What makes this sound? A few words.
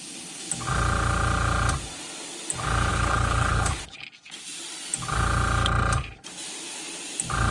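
airbrush compressor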